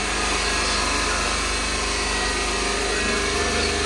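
A motor running steadily, a constant low hum with no change in speed.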